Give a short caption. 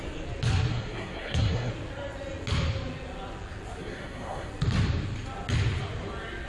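A basketball bounced on a hardwood gym floor, about six separate bounces at uneven intervals, each echoing in the large gym.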